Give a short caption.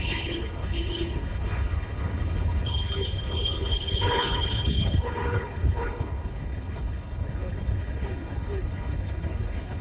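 Busy street traffic with vehicle horns honking repeatedly.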